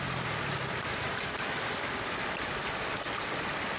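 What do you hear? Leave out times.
Shallow floodwater running steadily across a road surface, with a few sharp splashes from fish flapping and boots wading in the water.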